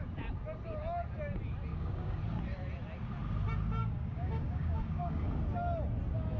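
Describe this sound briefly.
Cars and trucks passing close by on a busy road, a steady low rumble of engines and tyres.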